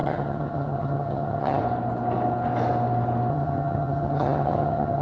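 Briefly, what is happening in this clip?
Chamberlain 1/2 HP Security+ garage door opener closing the sectional door.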